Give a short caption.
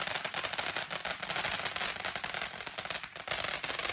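Ground fountain firework hissing.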